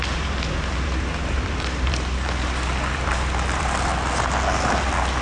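Steady low rumble and hiss of an inline hockey rink in play, with a few faint clicks of sticks and pucks on the sport-court floor.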